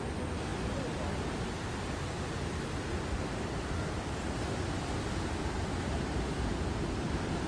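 Ocean surf from a large storm swell breaking and washing through, a steady rushing noise.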